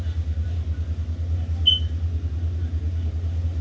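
A steady low hum in the background, with one brief high chirp about two seconds in.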